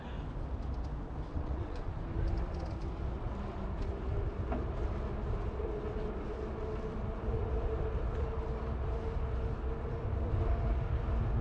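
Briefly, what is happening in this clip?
Wind buffeting a GoPro's microphone with tyre noise from a moving bicycle: a steady, low rumble.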